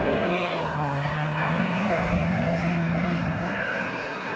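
Outboard racing boat's engine running at high revs as it passes: its pitch drops in the first second, then it holds a steady high whine as the boat pulls away up the channel.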